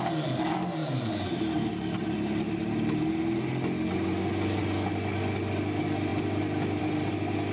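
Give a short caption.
Turbocharged Suzuki Hayabusa inline-four drag bike engine running on a dyno, held at a steady speed.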